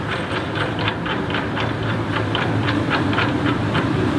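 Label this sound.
engine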